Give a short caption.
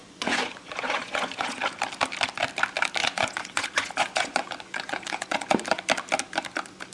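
Metal wire whisk beating eggs in a plastic bowl.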